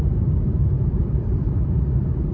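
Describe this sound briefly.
Cabin noise inside a Boeing 737-800 on final approach, heard from a seat over the wing: a steady low rumble of its CFM56-7B engines and air rushing over the extended flaps.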